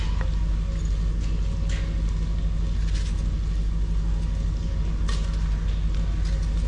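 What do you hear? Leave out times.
A tomato being sliced by hand with a kitchen knife, pieces dropping into a clay bowl, heard as a few faint clicks over a steady low hum.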